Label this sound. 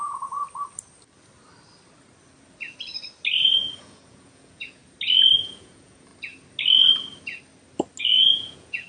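bird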